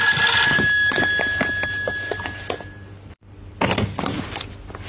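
A phone ringtone: steady high tones over a hiss with a run of regular clicks, cutting off about three seconds in. Just before four seconds in comes a short cluster of clicks and knocks.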